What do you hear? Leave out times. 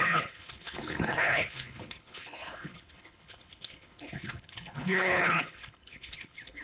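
Zwartbles sheep bleating several times.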